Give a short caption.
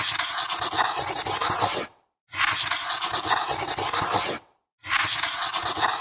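Felt-tip magic marker writing on paper, a scratchy squeaking rub.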